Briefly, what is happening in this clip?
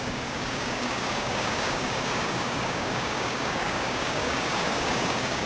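Surf and open-water wash with wind buffeting the microphone: a steady, even rush. Underneath it at times comes a faint low drone from the passing boat's engine.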